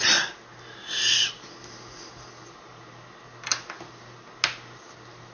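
Flat metal spanner wrench scraping and clicking against the knob rose of a Dorex Grade 1 commercial classroom door lock as it is turned to retighten the loosened lock. Two short rasps in the first second and a half, then a few sharp metal clicks later on.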